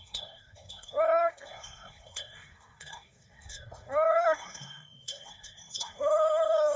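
Bells on pack horses ringing and jingling as the caravan walks. Three loud drawn-out calls cut across them, about one, four and six and a half seconds in, the last the longest.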